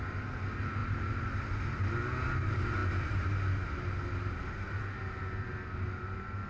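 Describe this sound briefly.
Snowmobile engine running while the sled travels along a snow trail, its pitch wavering with the throttle.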